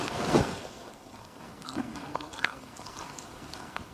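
People biting into and chewing fire-roasted whole chicken, with irregular crunches and clicks as the charred skin and meat tear. The loudest bite comes about half a second in.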